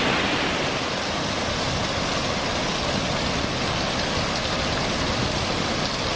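Steady rushing of a waterfall, falling water heard from above the pool.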